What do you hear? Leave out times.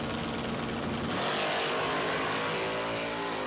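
Drag-race engines at the starting line: a loud, choppy low engine note.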